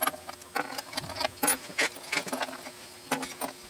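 Small metal lathe tools and lathe dogs clinking and clicking as they are lifted out of a wooden accessory box by hand: about a dozen light, scattered clicks, the loudest a little under two seconds in.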